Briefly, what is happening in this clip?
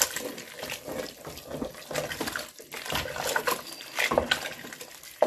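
A spoon stirring chunky vegetable soup in a large metal pot: wet sloshing of broth and vegetable pieces, with irregular knocks of the spoon against the pot.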